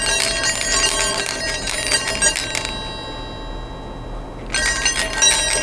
Sound effects > Objects / House appliances
BELLHand-Blue Snowball Microphone, CU Chinese Health Balls, Ringing Nicholas Judy TDC
Chinese health balls ringing.
baoding, Blue-Snowball, meditation, Blue-brand, baoding-balls, chinese-health-balls, balls, exercise, health, chinese